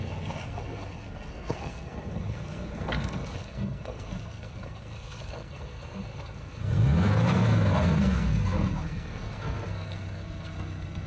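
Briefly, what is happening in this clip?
Maruti Suzuki Gypsy 4x4's engine running at low revs as it crawls through a rocky streambed.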